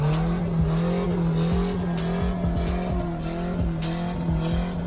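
Ford Ranger pickup's engine held at steady high revs while it spins donuts on dirt, its rear tyres spinning and skidding.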